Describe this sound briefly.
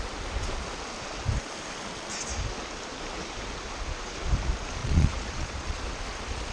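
Fast river water rushing over a shallow riffle, a steady hiss, broken by a few short low thumps.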